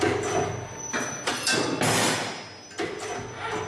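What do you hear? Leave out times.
Eurobend G-Star automatic stirrup bending machine at work: a steady motor hum under repeated clicks and clanks as the bending head swings and bends the wire.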